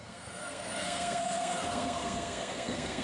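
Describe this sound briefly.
JR Central 383 series electric limited express passing through a station at speed without stopping.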